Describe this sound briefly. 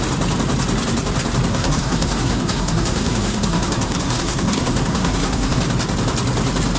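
Combine harvester running steadily while cutting rice: a constant engine hum under a continuous rattle from the reel, cutter bar and header auger, heard from the operator's cab.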